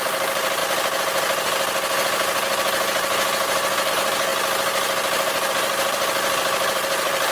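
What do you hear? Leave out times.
The engine of a wooden river boat runs steadily under way, an even, unbroken drone with a steady hum in it.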